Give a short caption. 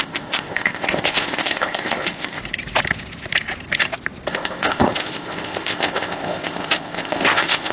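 Screwdriver and hands working on a plastic foot-switch housing: irregular clicks, taps and light scrapes as the screws holding the limit switch are backed out and the switch is worked loose.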